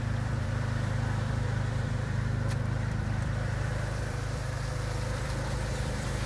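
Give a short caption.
Rotary drum screen machinery running as it separates solids from effluent wastewater.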